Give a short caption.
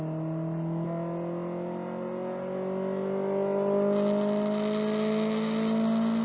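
Honda Prelude's H22A4 four-cylinder engine under hard acceleration through an aftermarket 1320 header, 2.5-inch exhaust, resonator and Arc muffler.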